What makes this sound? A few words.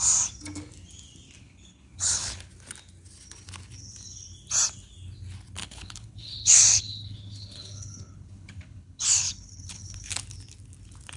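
owl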